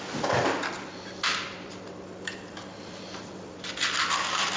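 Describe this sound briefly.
Hands handling an opened HP Pavilion laptop's plastic base and motherboard: scattered light plastic clicks and knocks.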